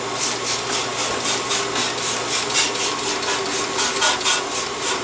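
Hand trigger spray bottle squirting parts cleaner onto a lawnmower deck, a quick run of short hissing squirts, several a second.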